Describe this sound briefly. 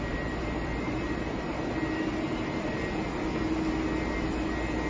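Steady machinery noise of a power-cable extrusion line running: motors and drives of the take-up reel and belt haul-off humming, with a faint steady whine above.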